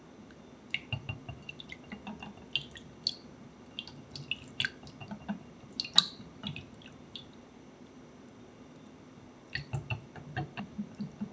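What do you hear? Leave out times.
A silicone-coated whisk beating egg yolks into a thin batter of milk, butter and oil in a glass bowl: quick soft clicks of the whisk against the glass and light splashing, in bursts with pauses.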